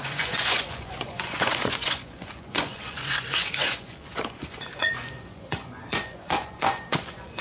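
A dry coconut's fibrous husk tearing and rustling as it is pulled off by hand. Several sharp knocks come later, then a loud strike near the end that rings briefly.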